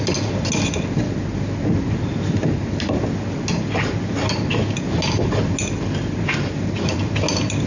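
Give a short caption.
Irregular clicks, clinks and rattles of hands working on the internal parts and tubing of a Melag 31B autoclave, over a steady low hum.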